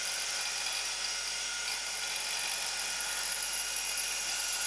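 Carbide tool tip ground on a green silicon carbide wheel driven by a washing machine motor: a steady grinding hiss over the motor's low hum, while a small nose radius is put on the tip.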